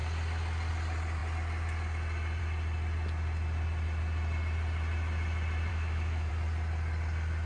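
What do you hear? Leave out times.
1993 Dodge Ram 250's 5.9 Cummins 12-valve turbodiesel inline-six idling with a steady, deep hum.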